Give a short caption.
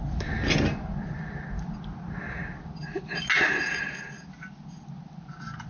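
Scattered light clicks and knocks of a small air compressor's metal cylinder head and valve plates being handled and set down on a wooden workbench.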